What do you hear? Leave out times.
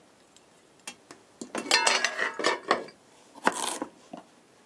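Cooking at a cast-iron cookstove: a metal pot, its lid and a clay bowl clinking and knocking, with scattered sharp clicks.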